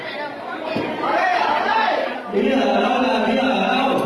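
Party guests talking over one another around a dinner table in a large room. One voice comes in loud from about two and a half seconds in.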